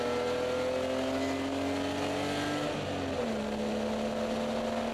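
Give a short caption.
Spec E30 BMW race car's straight-six engine, heard from inside the car at racing speed.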